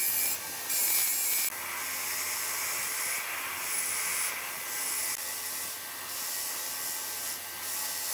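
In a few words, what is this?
bench grinder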